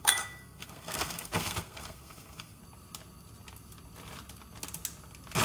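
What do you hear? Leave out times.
Clear plastic zip-top freezer bag crinkling as it is handled, with a few short clicks and clinks from frozen rice cake pieces going into a ceramic bowl.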